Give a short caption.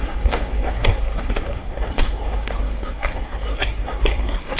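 Close-miked biting and chewing of a deep-fried, breadcrumb-coated red bean paste bun: repeated crisp crunches of the fried crust, over a steady low hum.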